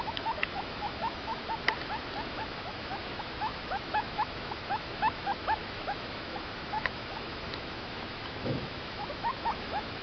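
Guinea pig licking a hand and giving a run of soft, short rising squeaks, about three a second, that thin out after the middle. A couple of brief brushing rustles come near the end.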